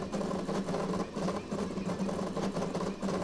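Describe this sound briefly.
Voron 3D printer running a high-speed print: the stepper motors buzz and whine in rapid, ever-changing bursts as the toolhead darts back and forth at 350 mm/s with very high acceleration, over a steady low hum.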